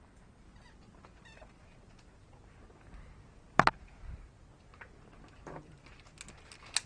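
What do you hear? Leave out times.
Irregular clicks, clinks and scrapes of via ferrata climbing gear and boots on rock during a descent.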